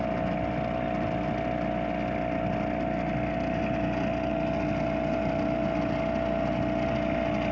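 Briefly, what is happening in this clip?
A small wooden boat's engine running steadily under way at an even cruising speed, with one constant pitch that hardly changes.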